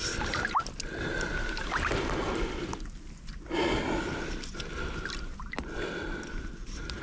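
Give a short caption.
Shallow stream water sloshing and gurgling around hands that hold a salmon in the water as it is released.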